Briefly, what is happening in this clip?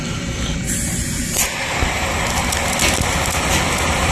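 Handheld gas torch: gas starts hissing, a sharp igniter click follows (the loudest sound).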